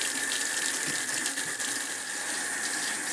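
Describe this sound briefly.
Kitchen tap running steadily into a sink, with a faint constant tone in the rush of water.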